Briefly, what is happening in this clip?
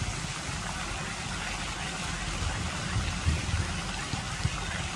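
Lake fountain jets spraying and splashing back onto the water: a steady hiss of falling water, with a low, uneven rumble underneath.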